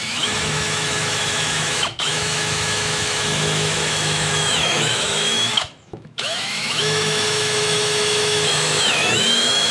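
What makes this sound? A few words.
drill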